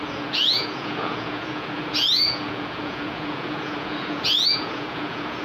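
Domestic canary giving three short chirping calls, each a quick slurred whistle, about two seconds apart, over a steady low hum.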